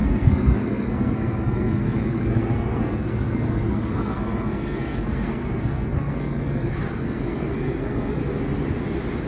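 A cricket chirping in a steady, fast, even pulse, over a steady low rumble.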